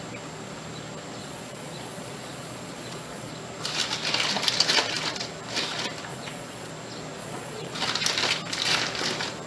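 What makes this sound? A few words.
packaging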